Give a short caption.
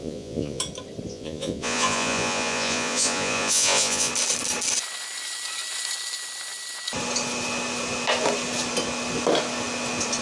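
A drill bores through a steel plate: its motor runs in two spells, with sharp bites as the bit cuts.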